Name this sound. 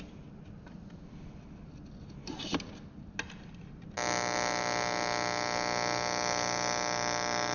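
metal hammering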